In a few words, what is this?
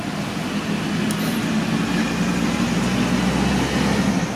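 engine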